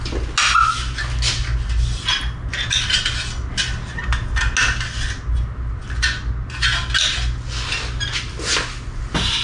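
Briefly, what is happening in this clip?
Light metallic clinks, taps and scrapes of hand tools handling aluminum sheet-metal aircraft parts, coming irregularly, over a low steady hum.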